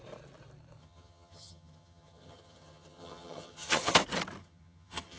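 Scale RC rock crawler rolling over and tumbling down a rock face: a quick burst of clattering impacts of its body and wheels on the rock about three and a half seconds in, then a single knock a second later.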